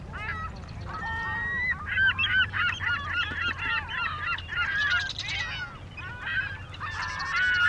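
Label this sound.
motorcycle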